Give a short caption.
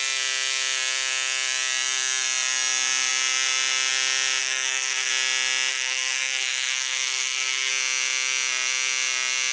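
Homemade 1.6 cc twin-cylinder boxer model diesel engine running with its propeller, a steady high-pitched buzz. It runs poorly: the owner finds the rear cylinder fills better, so the front cylinder barely fires.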